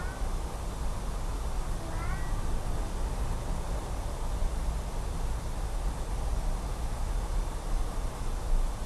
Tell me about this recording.
3 minute recording of my back garden recorded on a Yamaha Pocketrak